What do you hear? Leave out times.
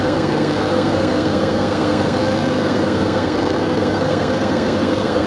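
Diamond DA20's four-cylinder piston engine and propeller running steadily in flight, heard inside the cockpit as a loud, even drone.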